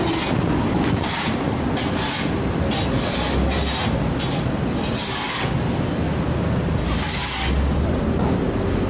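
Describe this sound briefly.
Engines of road-repair machinery and trucks running with a steady drone, one of them briefly rising and falling in pitch.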